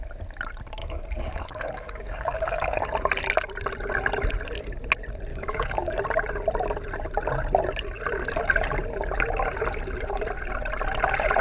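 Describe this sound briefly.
Water heard from underwater, muffled.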